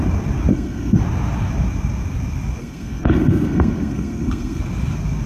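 Display fireworks going off: scattered bangs, small ones about half a second in, the loudest a little over two and a half seconds in, followed by a few smaller pops.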